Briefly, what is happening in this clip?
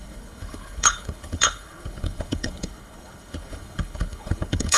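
Typing on a computer keyboard.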